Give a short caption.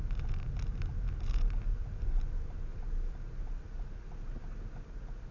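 Car driving, heard from inside the cabin: a steady low engine and road rumble.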